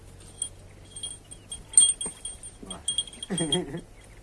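Light metallic tinkling in quick little runs of clinks, with the loudest clink about two seconds in, from the Kangal dogs' collar and leash hardware as they move and sniff each other. A short, low vocal sound comes about three and a half seconds in.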